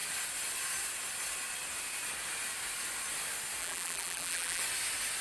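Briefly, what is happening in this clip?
Circular saw running and cutting through a plywood sheet.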